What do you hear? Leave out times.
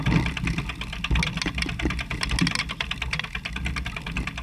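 Bicycle being taken off a train.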